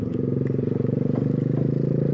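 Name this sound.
minibike engine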